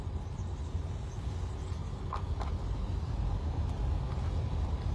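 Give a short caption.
Car interior noise while driving on an unpaved dirt road: a steady low rumble from the tyres and engine, with a few small knocks along the way.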